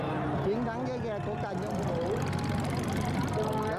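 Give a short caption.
Crowd of spectators shouting and cheering over a steady low drone of boat engines.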